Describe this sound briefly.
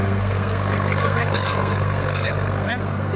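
Sonalika 745 III Sikander tractor's three-cylinder diesel engine running steadily under load while driving an SL 200 rotavator that tills dry soil.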